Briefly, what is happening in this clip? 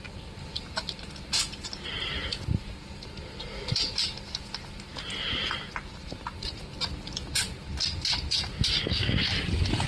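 Young bushbuck drinking.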